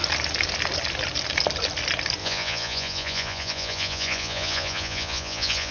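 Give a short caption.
Whole duck deep-frying in hot oil.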